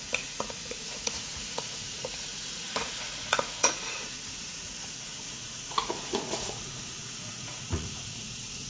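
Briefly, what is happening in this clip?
Baking soda fizzing in an acidic citric acid solution in a drinking glass: a steady hiss of bubbles as the acid and base react. A metal spoon clinks against the glass now and then.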